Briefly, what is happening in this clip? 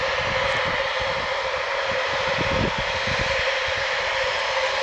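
Boeing 707's four jet engines whining steadily at taxi power, with an uneven low rumble underneath.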